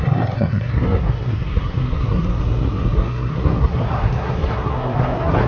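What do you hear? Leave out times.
Motorcycle engine running steadily while riding at low speed, with a low, even drone and the noise of the ride over it.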